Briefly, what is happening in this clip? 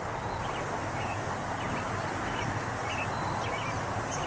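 Steady distant jet engine noise from a Boeing 777 at low thrust as it lines up on the runway, with small birds chirping faintly over it.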